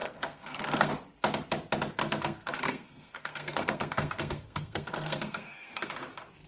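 Passenger-door trim panel of a 1998 VW Polo being handled, a rapid, irregular run of plastic clicks, taps and rattles with some creaking as it is worked at by hand.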